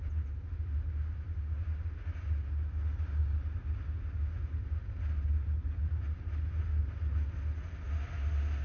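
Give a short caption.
Wind buffeting the microphone of a camera moving fast down a road, a steady low rumble with road noise.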